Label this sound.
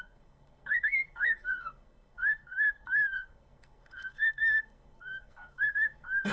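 cockatiel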